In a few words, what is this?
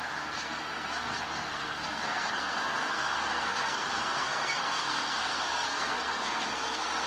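dump truck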